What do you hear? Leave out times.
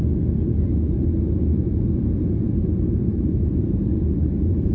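Steady cabin noise of a Boeing 737-800 in flight, heard from inside at a window seat: an even, low rush from its CFM56 engines and the airflow past the fuselage.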